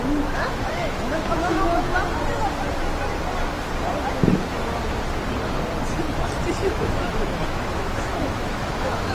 Pont de la Côte de Clermont, Côte de Clermont, Clermont-le-Fort, France - Pont de la Côte
river, bird, walke, r water, kayaker
France métropolitaine, France, 25 September 2022, 15:20